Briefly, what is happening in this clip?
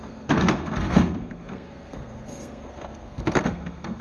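Hard plastic tool cases being set and shoved into a steel tool-cabinet drawer, knocking and scraping against each other and the drawer in three bursts.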